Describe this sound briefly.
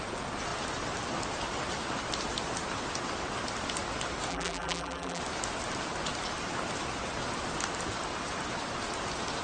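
Steady rain falling, a continuous even hiss with many small, sharp drop ticks scattered through it.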